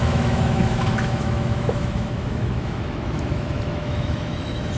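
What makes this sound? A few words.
vehicle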